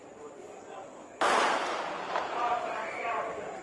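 Starter's pistol fired once about one and a half seconds in to start a 400 m race: a single sharp bang with a long fading tail.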